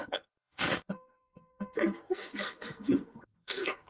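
Two men laughing hard in short, breathy bursts, with a cough about half a second in.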